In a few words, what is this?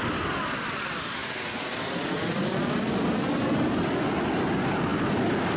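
jet aircraft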